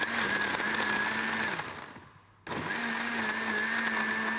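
Espressions Multi Blender Square running its cocktail program, blending frozen berries and orange juice in its glass jar. The motor runs at a steady high speed for nearly two seconds and winds down, then starts again abruptly about two and a half seconds in. These stops and starts are the program's timed intervals.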